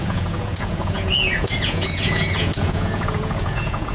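Small birds chirping several times, with three sharp pops from a wood fire burning under a boiling wok, over a low steady rumble.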